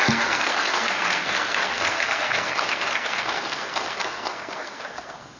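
Audience applauding, faint and spread out, with the applause fading away about five seconds in.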